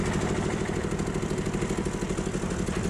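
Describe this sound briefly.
Old tractor's engine running steadily, with an even, fast pulsing beat, as the tractor drives along a gravel track.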